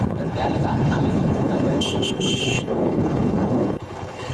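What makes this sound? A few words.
motorcycle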